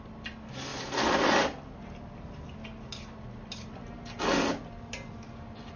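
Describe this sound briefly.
Cold naengmyeon noodles being slurped: three noisy slurps.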